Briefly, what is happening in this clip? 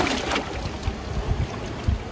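Water sloshing and splashing in a plastic tub as a large Yamabuki koi is held and rolled over by hand, the fish stirring the water as it moves.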